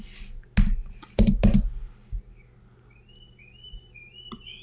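A handful of computer keyboard key presses, sharp clicks bunched in the first two seconds as text is deleted and joined in a script. A few faint high chirps follow in the second half.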